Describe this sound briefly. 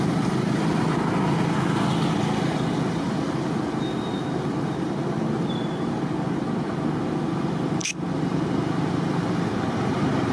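Road traffic going by.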